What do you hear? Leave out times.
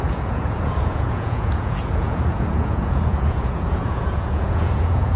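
Outdoor insect chorus: a steady, high-pitched trill that does not change, over a low rumble on the microphone.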